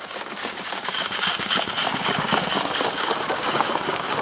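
A small 16mm-scale live-steam garden-railway locomotive and its coaches passing close by: rapid chuffing and clatter of wheels on the track, with a hiss of steam, growing louder over the first two seconds as the train nears and then holding steady.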